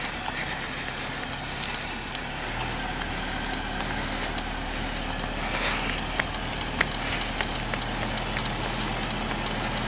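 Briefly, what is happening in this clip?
Cars driving slowly on a paved street.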